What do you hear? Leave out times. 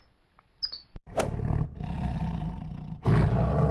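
A few short, high squeaky monkey calls.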